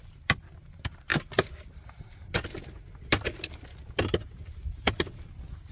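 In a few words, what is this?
knocking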